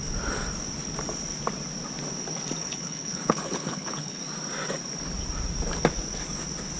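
A steady high-pitched insect drone, with a few light clicks and knocks from a kayak paddle being worked among bankside branches.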